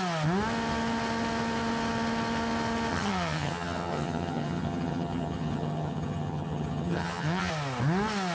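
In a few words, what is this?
chainsaw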